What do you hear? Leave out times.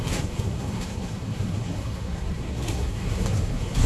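Steady low engine and road rumble heard inside a vehicle cabin.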